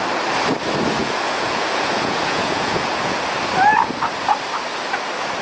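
Surf washing over coastal rocks, with wind buffeting the microphone, a steady rushing noise. About three and a half seconds in come a few brief high-pitched calls that rise and fall.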